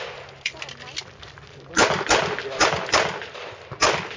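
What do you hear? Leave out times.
Semi-automatic pistol fired in quick strings of shots, in several groups separated by short pauses, with steel plate targets clanging when hit.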